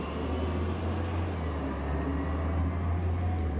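Road traffic: a heavy motor vehicle's low engine rumble that swells and then eases as it passes.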